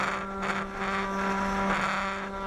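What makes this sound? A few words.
CNC router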